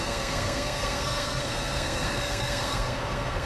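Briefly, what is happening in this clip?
Metal-turning lathe and workshop machinery running.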